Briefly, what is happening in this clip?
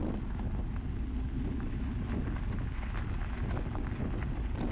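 Wind rushing over an action camera's microphone on a moving mountain bike, with tyres rolling over a gravel track and frequent small clicks and rattles from the bike.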